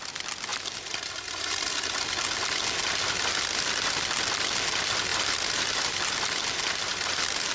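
A flock of doves beating their wings as they take off together: a dense fluttering that builds to a peak about three and a half seconds in, then slowly eases.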